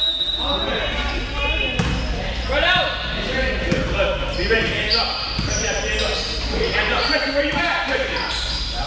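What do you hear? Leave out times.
Basketball bouncing on a hardwood gym floor among the voices of players and spectators, all echoing in a large hall.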